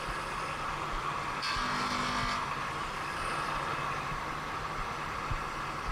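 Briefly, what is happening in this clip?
Polishing lathe running with a sateen-dressed mop, a soft mop loaded with greaseless abrasive, buffing a copper-plated brass radiator shell: a steady hum and hiss.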